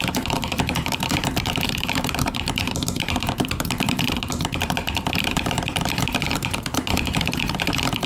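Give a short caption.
Typing on a Standard Keys TWS split ergonomic mechanical keyboard with stock DD switches, MT3 keycaps and an integrated plate in a plastic case: a steady run of scratchy, pingy keystrokes.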